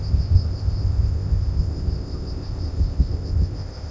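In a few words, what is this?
cricket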